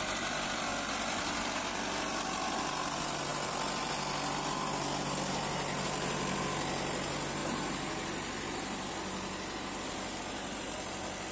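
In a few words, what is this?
tractor engine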